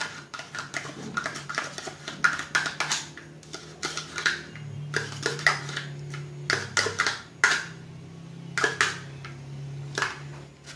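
Metal spoon scraping and clicking against a dessert pot and a ceramic bowl as chocolate dessert cream is spooned out: many short, irregular clicks and scrapes over a steady low hum.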